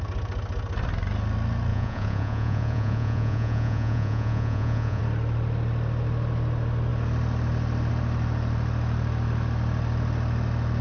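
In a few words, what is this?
tractor engine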